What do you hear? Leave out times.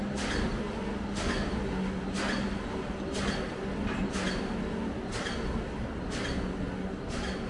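A train running on rails.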